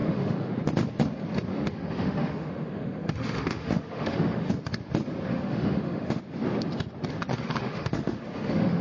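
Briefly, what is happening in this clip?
Large fireworks display going off.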